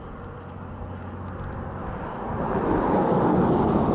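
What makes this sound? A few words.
truck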